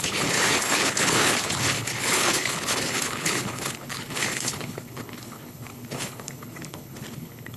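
Plastic cover of a FlowerHouse Dreamhouse pop-up greenhouse crinkling and rustling as it is pushed and shifted while the support poles are fitted, with a sharp click about four seconds in. The rustling quietens after that.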